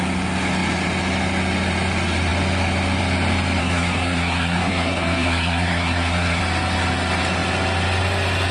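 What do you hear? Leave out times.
Diesel engine of a Clark Michigan 35B wheel loader running steadily under load while it pushes and lifts a bucket of grass silage up the pit, with three brief dips in level.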